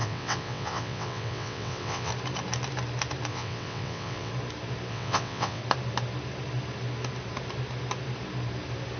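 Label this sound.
plastic toy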